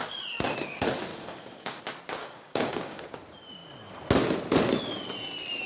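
Fireworks going off in quick succession: repeated sharp bangs and crackles, with whistling tones that slide downward in pitch. The loudest bangs come about four seconds in.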